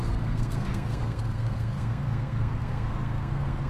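Wind rumbling on the microphone, with footsteps on dry leaves and pine needles.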